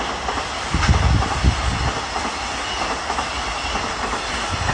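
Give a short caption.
JR Freight container train hauled by an EF210 electric locomotive passing close by at speed, its wheels clattering rhythmically over the rail joints.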